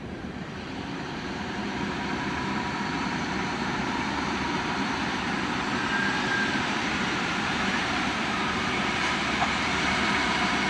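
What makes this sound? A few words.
background noise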